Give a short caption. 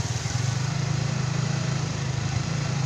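Motorcycle engine running as the bike rides through shallow floodwater.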